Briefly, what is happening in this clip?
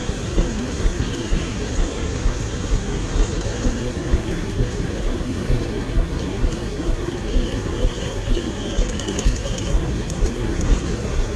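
Steady rushing noise of wind on the microphone over fast-flowing, foaming river water.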